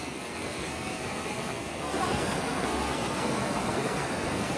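Mountain creek rushing over rocks, a steady rush of water that grows louder about one and a half seconds in.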